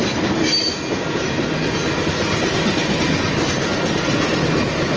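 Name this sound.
freight train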